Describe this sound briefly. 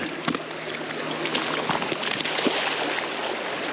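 Fast river current rushing and splashing around a wader's legs, with wind buffeting the microphone in uneven surges.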